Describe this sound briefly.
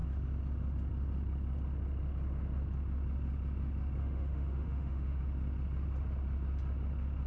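Fishing boat's engine running steadily.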